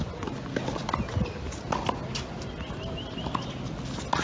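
Tennis ball rally on a hard court: sharp pops of the ball coming off the racket strings and bouncing on the court, the loudest a forehand strike about four seconds in.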